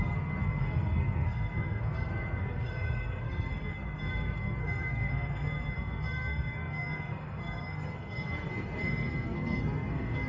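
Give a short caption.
Steady low rumble of city street noise.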